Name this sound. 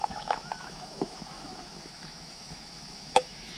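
pouring beer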